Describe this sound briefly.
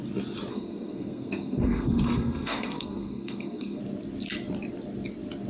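A person chewing a bite of chocolate-coated alfajor with dulce de leche filling close to the microphone.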